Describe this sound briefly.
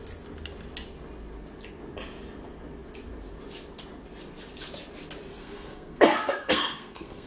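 A person coughing.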